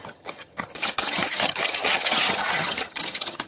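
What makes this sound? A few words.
packaging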